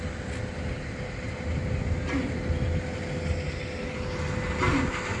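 Flatbed tow truck's engine running, a steady low rumble with a thin steady whine over it.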